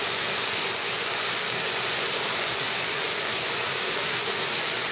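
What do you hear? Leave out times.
Mountain stream rushing over small cascades and boulders into a whitewater pool.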